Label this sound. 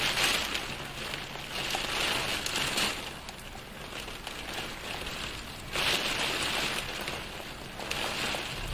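rain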